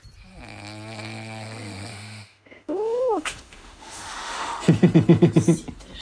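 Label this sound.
cat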